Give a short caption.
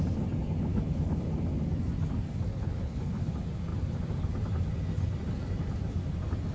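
Steady low rumble inside the cabin of an Airbus A380-861 airliner during its approach and landing, airflow and engine noise heard from a passenger seat.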